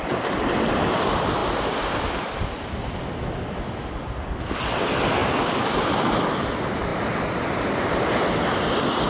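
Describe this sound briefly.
Small ocean waves breaking and washing up a sandy beach, with wind buffeting the microphone.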